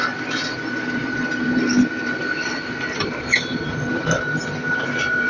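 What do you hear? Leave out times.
Elevated panorama ride train rolling along its track, heard from on board: a steady high whine over a rolling rumble, with scattered clicks and a few low knocks from the running gear.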